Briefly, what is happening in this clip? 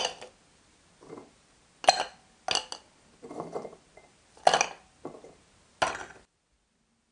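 Whole Oreo cookies dropped one after another into a clear food-chopper bowl, each landing as a sharp click or clatter, about eight in all.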